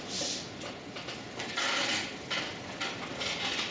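A few light knocks and rustles from a laptop being handled on a desk, the strongest about two seconds in.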